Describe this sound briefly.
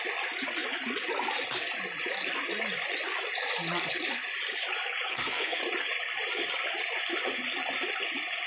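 Shallow creek water rushing and splashing steadily over a rocky bed.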